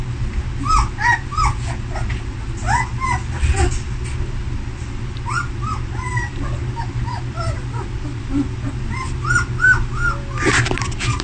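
Two-week-old German Shepherd puppy whimpering: a string of short, high, arched squeaks throughout, with a few sharp clicks near the end.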